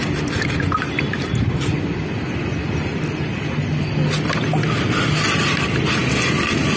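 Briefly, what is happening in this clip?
Fingers scraping and picking hard-water limescale flakes off the rim and inside of a solar water heater's small metal inlet tank, with scattered short scrapes and crackles.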